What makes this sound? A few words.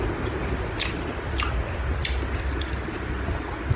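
chewing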